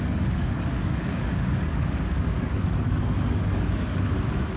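Steady low mechanical rumble with a faint hum, heard inside a car's cabin.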